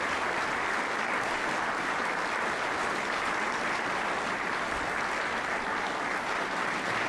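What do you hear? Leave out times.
Audience applauding steadily, right after the big band's closing brass chord.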